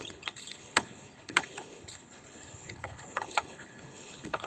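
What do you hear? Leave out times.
Bamboo pole footbridge clicking and creaking under someone's footsteps: irregular sharp clicks.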